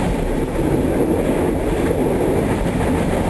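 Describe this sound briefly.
Steady running rumble of a moving passenger train, heard from inside the carriage.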